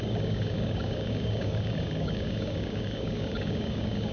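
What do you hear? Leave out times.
Steady low engine drone.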